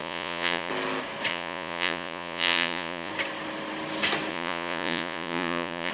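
Bench machinery running with a steady hum, irregular sharp clicks and short steady tones that come and go every second or two.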